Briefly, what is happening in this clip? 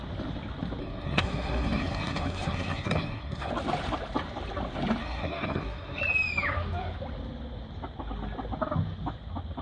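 Domestic ducks and other backyard fowl calling around a garden pond, a busy run of short clucks and quacks.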